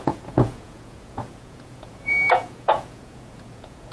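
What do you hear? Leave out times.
Handheld two-way radios' push-to-talk buttons clicking, pressed and released in pairs several times, as a two-way cross-band repeat is tried.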